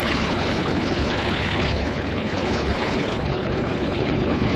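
A Sea Ray 410 Sundancer cabin cruiser's twin inboard engines running steadily under way, a low drone mixed with the wash of water.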